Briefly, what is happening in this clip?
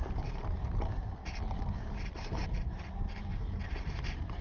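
Mountain bike ridden fast over rough dirt and grass, heard from a handlebar-mounted camera: a steady low wind rumble on the microphone with frequent rattles and knocks from the bike over bumps.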